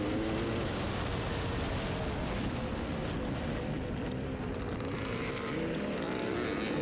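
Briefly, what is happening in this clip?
On-board sound of a Yamaha YZ465 two-stroke single-cylinder motocross engine racing, its pitch rising and falling again and again as the rider throttles out of turns and shifts, with other motocross bikes running close ahead.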